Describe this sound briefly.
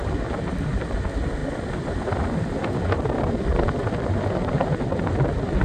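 Wind buffeting the microphone of a phone carried on a moving scooter: a steady, deep rushing rumble.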